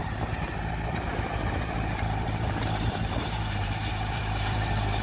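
Farm tractor engine running steadily while pulling a working Massey Ferguson MF 167V round baler, the engine hum growing slightly louder as the rig draws near.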